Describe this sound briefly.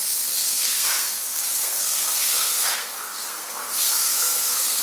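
Water spraying from a handheld shower head, a steady hiss that swells and fades as the spray is moved while the water warms up. A few faint knocks.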